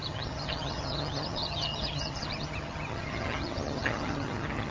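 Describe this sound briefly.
Several songbirds chirping and twittering in quick, short high notes, over a low steady rumble.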